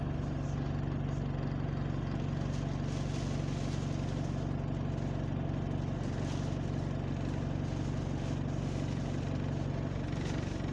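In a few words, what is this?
bus engine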